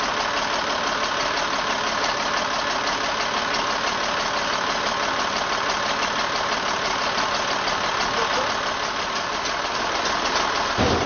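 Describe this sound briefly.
Massey Ferguson MF135 tractor engine running steadily at idle.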